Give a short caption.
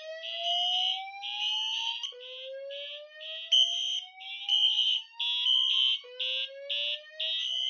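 Fire alarm notification appliances sounding together in alarm, set off by an activated heat detector.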